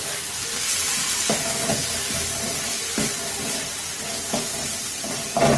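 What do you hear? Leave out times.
Spice paste with tomato sizzling in hot oil in a pan while a spatula stirs and scrapes it, with several light knocks of the spatula against the pan.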